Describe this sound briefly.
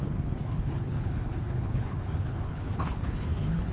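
Steady rumble of street traffic, loudest in the low end.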